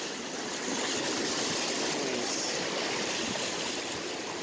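Sea waves washing and splashing against the rocks of a jetty, swelling about a second in and easing again after about three seconds.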